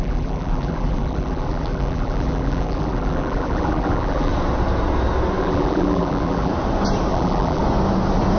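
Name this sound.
background noise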